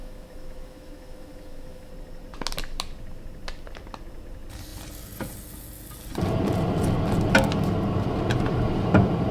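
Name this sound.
stirring pot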